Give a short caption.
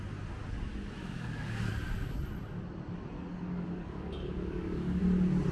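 City street traffic: cars and other motor vehicles running and passing close by over a steady low engine rumble. Several pass-bys swell and fade.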